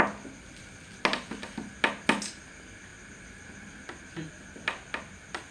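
Steady background hiss with about six short, sharp clicks or taps scattered through it.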